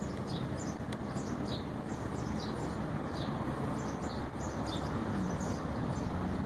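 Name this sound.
birds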